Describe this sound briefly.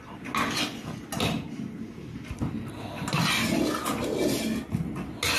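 A metal spoon scrapes cooked chicken mince out of a nonstick kadhai into a stainless-steel bowl, in a series of irregular scrapes and sharp clinks of metal on the pan and bowl.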